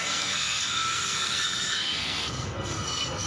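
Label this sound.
scraping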